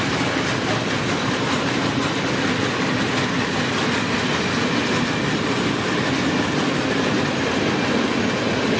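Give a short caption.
Freight train of empty Fals hopper wagons rolling past at speed: a steady, loud rumble of wheels on the rails.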